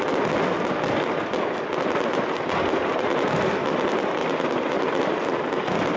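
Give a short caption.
A fireworks display firing continuously: dense crackling and popping, packed close together without a break.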